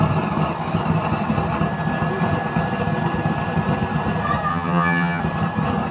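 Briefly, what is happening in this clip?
Homemade used-oil burner stove with its blower fan running, a steady rushing hum of forced air and flame with a faint steady whine.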